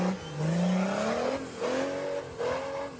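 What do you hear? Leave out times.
A rock-crawling buggy's engine revving hard under load as it climbs a rock ledge.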